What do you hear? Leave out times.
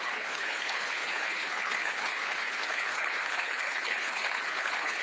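Audience applauding steadily.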